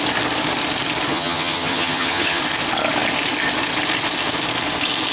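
Breaded pollock fillets frying in oil in a nonstick pan: a steady, even sizzle.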